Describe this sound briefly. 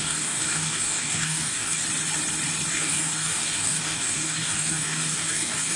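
A steady stream of running water pouring into a tub of shucked scallops, splashing continuously, with a steady low hum underneath.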